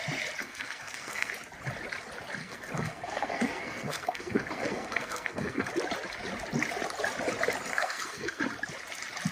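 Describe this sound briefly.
Small lake waves lapping and splashing softly and irregularly at the shoreline.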